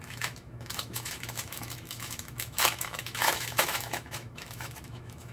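Foil wrapper of a Yu-Gi-Oh! booster pack crinkling and tearing as it is peeled open by hand, with louder crinkles around the middle.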